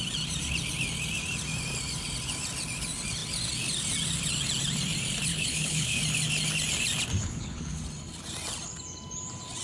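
Axial SCX24 1/24-scale crawler's small brushed electric motor and gearbox whining as it drives over gravel, the high pitch wavering with the throttle. The whine stops about seven and a half seconds in.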